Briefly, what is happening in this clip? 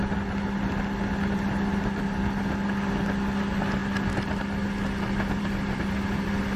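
Boat motor running at a steady speed while underway, one even hum with a constant pitch.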